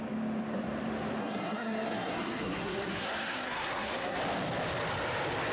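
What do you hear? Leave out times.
F-22 Raptor's twin F119 turbofan engines roaring on a low, fast pass.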